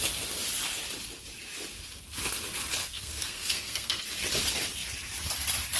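Leaves, twigs and leaf litter rustling and crackling in irregular small bursts as someone moves through forest undergrowth, over a steady high hiss.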